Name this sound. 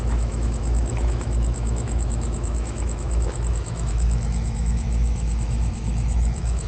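cricket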